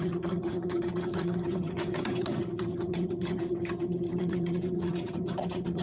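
Scissors cutting through several layers of folded paper: a fast, continuous run of crisp snipping clicks, with a steady low hum underneath.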